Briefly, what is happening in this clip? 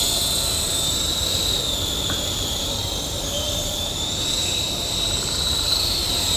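SkyKing HCW8500 remote-control helicopter in flight.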